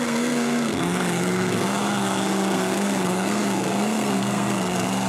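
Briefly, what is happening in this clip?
Lifted Chevrolet S-10 mud truck on tractor tires powering through a deep mud pit.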